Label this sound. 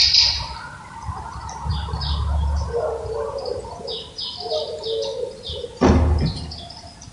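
songbird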